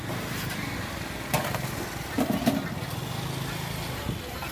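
Small motorbike engine running steadily at low speed, with a couple of sharp knocks about one and a half and two and a half seconds in.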